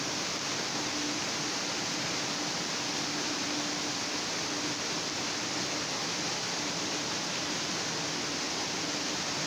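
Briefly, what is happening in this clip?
Steady rushing and splashing of water pouring out of water-slide exits and spray features into a shallow play pool, with a faint steady hum underneath.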